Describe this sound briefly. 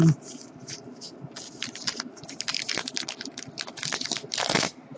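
Clear plastic card sleeve and rigid top loader being handled as a trading card is slid into them: irregular crinkling and sharp plastic clicks.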